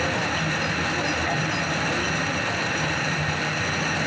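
Cars of the water-balanced Lynton & Lynmouth cliff railway funicular running on their rails: steady mechanical running noise with a low hum that comes and goes.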